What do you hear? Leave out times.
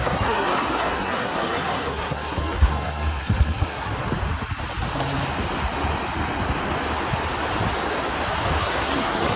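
Wind blowing over the microphone with a low rumble, over the steady wash of surf on the beach.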